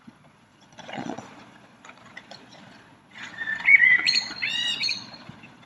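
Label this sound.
songbird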